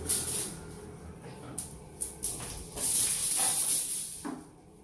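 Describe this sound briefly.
Thick bonsai wire being handled and pulled.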